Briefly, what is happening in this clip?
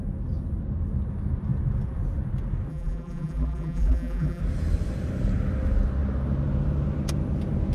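A car driving at a steady pace, with low engine and road rumble throughout.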